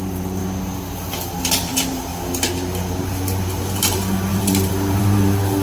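Cordless electric lawn mower running with a steady motor hum as it cuts grass, getting a little louder near the end as it comes closer, with a few sharp clicks along the way.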